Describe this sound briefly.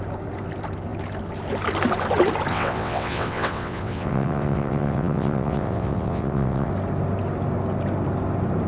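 Steady low engine drone.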